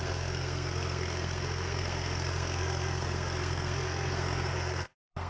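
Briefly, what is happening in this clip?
Farm tractor's diesel engine running steadily, a low hum that grows gradually louder as the tractor drives up close.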